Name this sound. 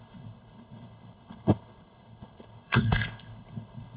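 rifle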